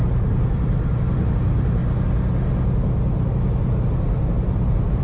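Steady low rumble of a semi truck's diesel engine and tyre noise, heard inside the cab while cruising at highway speed.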